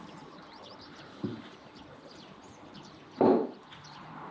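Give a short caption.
Farmyard chickens and a turkey, mostly quiet.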